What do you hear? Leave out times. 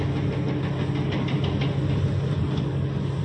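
Diesel engines of large hydraulic excavators running as they dig and load dump trucks.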